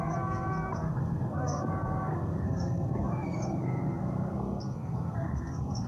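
Distant horn of the approaching Millat Express locomotive: a held chord that stops about a second in, then a second shorter blast near two seconds, over a steady low rumble. Small bird chirps are scattered throughout.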